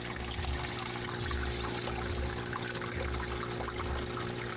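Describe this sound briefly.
Water running and trickling steadily into a goldfish pond, with a steady low hum underneath.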